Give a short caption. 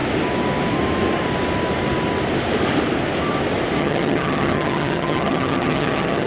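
Steady rushing of a fast-flowing stream, with white water pouring over a low weir upstream.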